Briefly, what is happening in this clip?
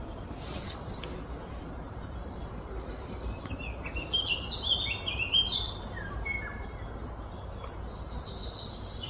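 Birds singing and chirping.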